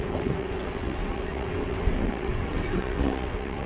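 Mumbai suburban local (EMU) train running slowly, heard from its open doorway: wheels rumbling and knocking over the rails and points, with a steady tone underneath. The loudest knock comes about two seconds in.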